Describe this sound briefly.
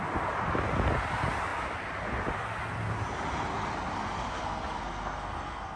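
A road vehicle driving past.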